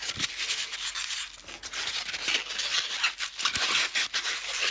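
Packaging being handled: a polystyrene foam packing block rubbing and scraping against the cardboard box, with continuous rustling and small clicks.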